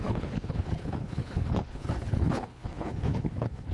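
Wind buffeting the camera microphone on a ship's deck, an uneven, gusty low rumble that dips briefly near the end.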